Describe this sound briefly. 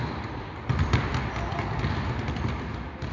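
Basketballs dribbled hard and fast on a hardwood court, several balls at once making a dense, uneven stream of bounces. Short high sneaker squeaks come in now and then.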